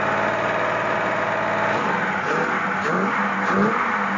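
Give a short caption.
Engine fed by a Holley 1850-5 four-barrel carburetor running revved up and held steady, the fuel mixture leaning out as the revs hold.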